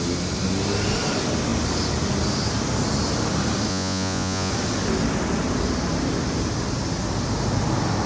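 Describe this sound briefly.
Steady outdoor street noise of passing traffic.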